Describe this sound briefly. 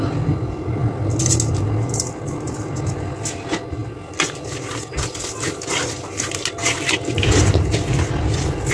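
Raw chicken pieces being seasoned and mixed by hand in a steel bowl: soft wet rubbing and squishing of the meat, with scattered light clicks and knocks against the steel.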